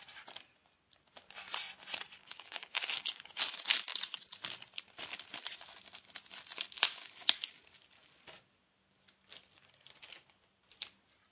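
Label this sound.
plastic wrapper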